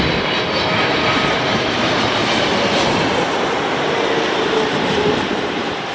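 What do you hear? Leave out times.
Boeing 777-300ER airliner's GE90 turbofan engines passing low overhead on landing approach.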